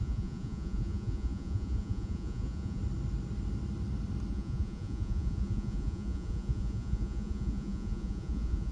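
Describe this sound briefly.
Steady cabin noise inside a Boeing 737-700 in flight: a low rumble of airflow and its CFM56-7B jet engines, with faint steady whining tones above it.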